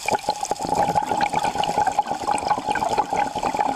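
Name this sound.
scuba bubbles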